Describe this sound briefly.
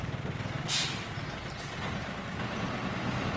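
Ten-wheel dump truck's diesel engine running as the truck creeps along with its tipper bed raised, the engine note rising and falling.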